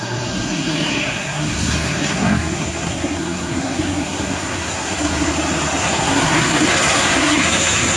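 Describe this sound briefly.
Trucks and motorcycles driving past on a wet road: engines running with tyre hiss.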